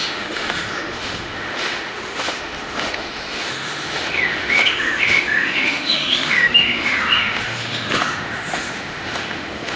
Soundscapes > Nature
📍 City Park, Rawa Mazowiecka 🔊 Peaceful Bird Chorus & Nature Walk 🌍 Poland
🎙️ Details: A unique recording of serene bird songs and natural ambience captured in City Park, Rawa Mazowiecka. This gentle soundscape takes you on a peaceful stroll through one of Poland's charming municipal parks, where local birds create a beautiful natural symphony among the trees and pathways.